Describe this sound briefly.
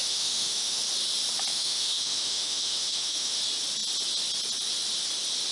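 Steady, high-pitched chorus of field insects, an even unbroken drone.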